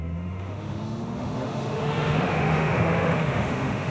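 Toyota Land Cruiser 100's 4.2-litre straight-six diesel revving under load, its pitch rising over the first two seconds, while the tyres churn through deep snow with a rough hiss that swells around the middle.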